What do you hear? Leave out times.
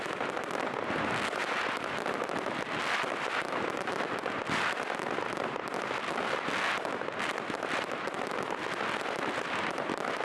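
Dense, continuous fireworks: many overlapping bangs from aerial shells and firecrackers with crackling in between, one after another with no pause.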